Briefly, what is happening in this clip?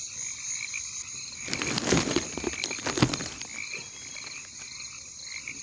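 Night chorus of rainforest frogs and insects: steady, rapidly pulsing high trills underneath.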